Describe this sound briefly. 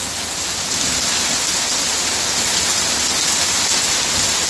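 Heavy rain pouring onto paving, steps and garden foliage, a steady dense hiss of splashing.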